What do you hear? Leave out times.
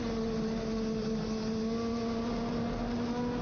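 Zenoah two-stroke gasoline engine of a Bonzi Sports 47 Skater RC boat running at sustained high throttle, heard from on board.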